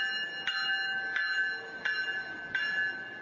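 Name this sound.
commuter train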